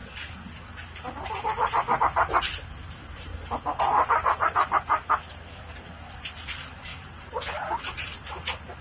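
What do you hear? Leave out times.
Hens clucking while they scratch and peck in loose dirt. There are a few short rising calls and two quick runs of rapid clucks.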